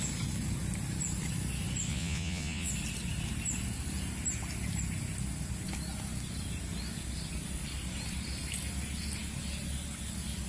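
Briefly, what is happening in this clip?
Steady low outdoor rumble with a few soft splashes of pond water as a man wades and works his hands along the muddy bank.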